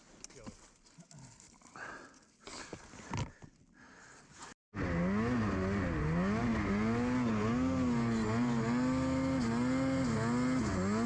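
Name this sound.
snowmobile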